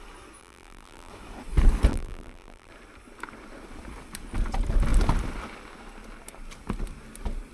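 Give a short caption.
Mountain bike riding down a dirt singletrack trail: tyres rolling over dirt and rock, the bike rattling over bumps, with wind buffeting the helmet microphone in several louder surges.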